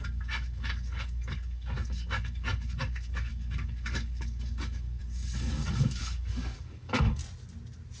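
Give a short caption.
Small metallic clicks, ticks and scrapes as transmission pan bolts are threaded in by hand on an Allison 1000 transmission pan.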